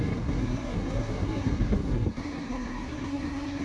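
A 2021 Toyota Yaris petrol engine idling under the open bonnet, with the AC switched on: a steady mechanical hum with one held tone, and a heavier rumble for the first two seconds. The AC compressor is not engaging, although power reaches it.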